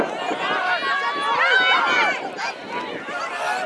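Several voices shouting and calling at once across a rugby pitch, players calling out during play, loudest about two seconds in.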